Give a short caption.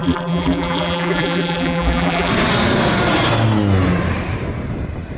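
Crop-duster airplane making a low pass.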